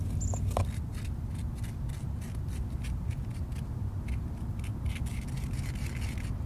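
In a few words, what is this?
stirring stick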